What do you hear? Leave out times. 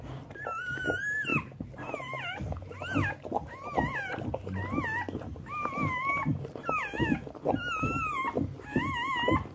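Newborn puppies squeaking and crying: a steady run of short, wavering high-pitched calls, with brief lulls between bouts.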